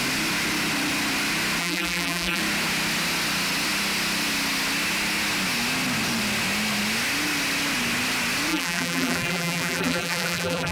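Modified pulling tractor's engine running loud and hard under load on the pull, its pitch wavering up and down as the revs rise and sag.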